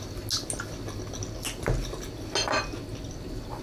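A handful of light clicks and taps of forks against plastic bento trays while eating, the sharpest pair a little under three seconds in.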